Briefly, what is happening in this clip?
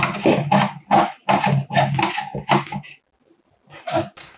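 Flexible gooseneck arm of a ring light creaking in a quick series of short strokes as it is bent and twisted by hand.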